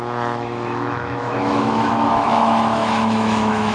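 Jaguar XJS racing car driving past at speed, its engine growing loudest from about halfway through as it comes close.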